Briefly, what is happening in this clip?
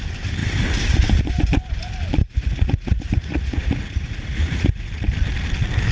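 Bobsled running down an iced track: the runners hiss and rumble on the ice and the sled rattles, growing steadily louder as it gathers speed.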